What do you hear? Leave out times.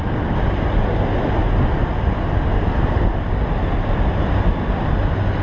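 Honda TL125S's single-cylinder four-stroke engine pulling away and revving up through the gears.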